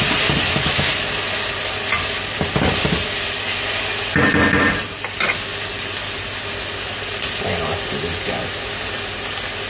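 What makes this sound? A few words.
frying pan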